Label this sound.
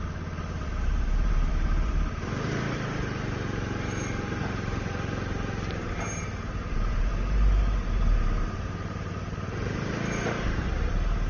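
truck engine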